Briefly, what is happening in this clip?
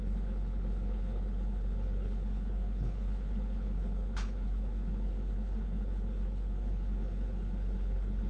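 Glassworking bench torch burning with a steady low rumble, broken by three faint sharp ticks.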